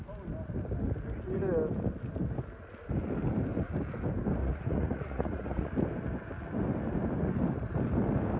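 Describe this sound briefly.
Electric unicycle hub motor whining as it rides along.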